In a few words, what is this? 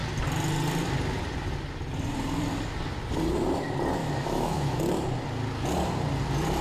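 motorcycle engine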